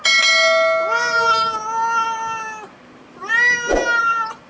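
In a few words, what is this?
cat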